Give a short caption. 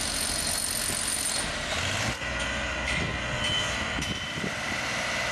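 Construction-site heavy machinery.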